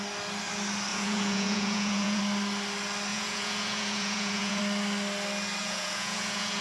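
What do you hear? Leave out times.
Small electric palm sander running steadily on a wooden tabletop: a constant motor hum over the rasp of the sandpaper on the wood, scuff-sanding the varnished wood between coats so the next coat will stick.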